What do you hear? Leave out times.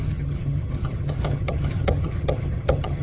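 Wet clay rubbing and squishing under the hands as it is coned up and pressed down to center it on a spinning potter's wheel, with scattered small wet crackles. The wheel runs underneath with a steady low hum.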